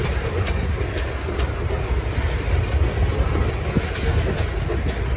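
Coal cars of a long freight train rolling past: a steady low rumble of steel wheels on the rails, with now and then a faint click.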